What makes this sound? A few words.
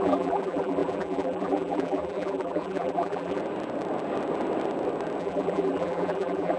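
car road noise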